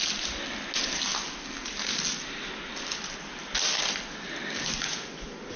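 Footsteps crunching and rustling through shredded paper and rubble on the floor, in uneven steps, with a louder crunch about four seconds in.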